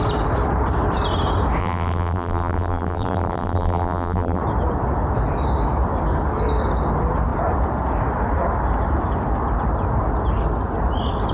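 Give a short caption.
A flock of birds calling, many short high chirps and squawks coming in loose clusters, over a steady low outdoor rumble and hiss.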